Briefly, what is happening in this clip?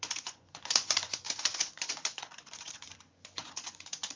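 Typing on a computer keyboard: quick runs of keystrokes with short pauses between them.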